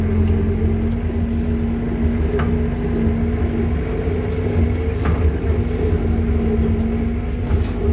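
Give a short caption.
Komatsu SK07J skid steer loader's engine running loud and continuously, heard from the operator's seat, its note shifting up and down as the machine works. A few short sharp knocks stand out over it.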